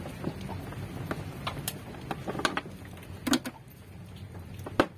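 Irregular clicks and light knocks of audio cables and plugs being handled off-camera, with two louder knocks about three and a half and five seconds in.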